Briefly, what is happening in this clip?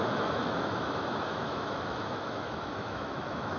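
Small waves breaking and washing up a sandy shore.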